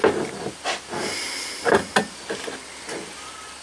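Universal-joint bearing cap being pushed by hand back onto its cross: a few small clicks and taps with a brief scraping rub, spread over the first two seconds. The cap seats without disturbing its needle rollers.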